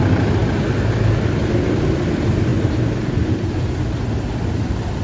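Street traffic, with a truck's engine running steadily close by and a continuous low hum.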